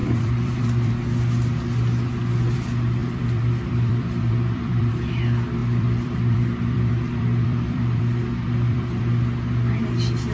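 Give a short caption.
Steady low hum of a small electric motor, holding one even pitch.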